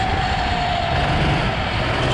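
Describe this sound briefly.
Go-kart engine running hard at speed, its pitch rising and falling as the kart brakes for corners and accelerates out, over a steady rush of noise.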